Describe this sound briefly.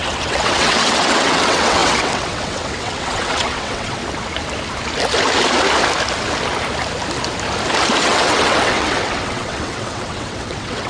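Small river waves washing onto a sandy shore.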